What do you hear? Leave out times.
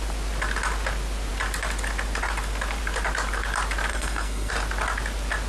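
Typing on a computer keyboard.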